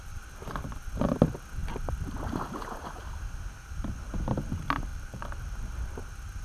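Hooked pike splashing and thrashing at the water surface while being played on a spinning rod, in irregular bursts: a cluster about half a second in and another around four and a half seconds in, over a steady low rumble.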